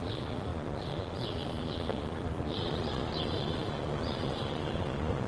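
Insects chirping: a string of short, buzzy, high-pitched trills, each under a second long, repeating unevenly with a longer pause near the end, over a faint steady low hum.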